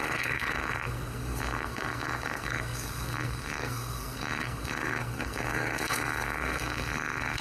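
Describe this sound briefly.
Small USB aquarium air pump, a simple DC-motor pump, running with a steady buzz.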